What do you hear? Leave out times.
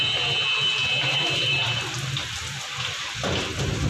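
Steady heavy rain falling on rooftops.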